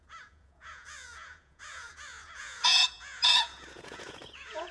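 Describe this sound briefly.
Birds calling.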